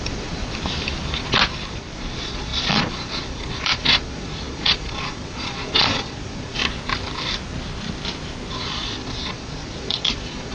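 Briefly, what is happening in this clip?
Soft paper rustling as a thin-paged book is opened and its pages turned by hand.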